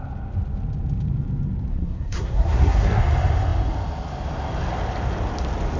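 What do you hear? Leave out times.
Film sound of a large fire burning, a deep steady rumble.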